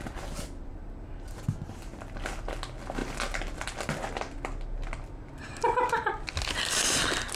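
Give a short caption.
Packaging being unwrapped by hand: scattered small crinkles and rustles.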